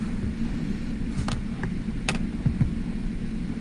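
Steady low hum of background noise picked up by a computer microphone, with two sharp mouse clicks about a second and a half and two seconds in.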